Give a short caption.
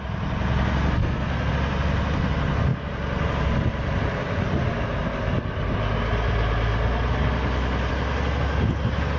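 The six-cylinder diesel engine of a 1979 FWD snow blower truck running steadily.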